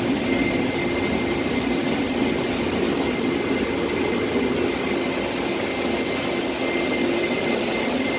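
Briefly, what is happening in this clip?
Walk-behind planetary concrete floor grinder and its dust-extraction vacuum running steadily while grinding a concrete floor to strip old glue. A constant high whine and a low hum sit over a steady rush of noise, with no change in level.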